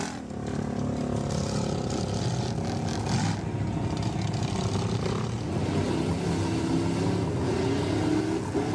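Pickup truck engine revving through a deep mud pit, the revs rising and falling repeatedly in the second half, over the churn and splash of tyres in mud and water.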